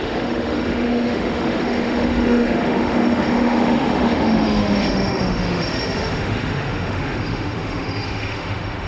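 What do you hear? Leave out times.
London Underground train running on the rails: a steady rumble of wheels and track with faint high squeals.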